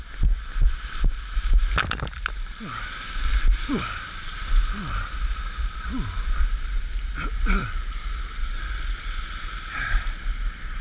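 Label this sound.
footsteps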